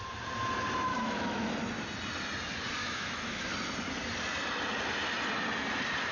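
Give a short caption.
Electric-hauled container freight train passing close at speed.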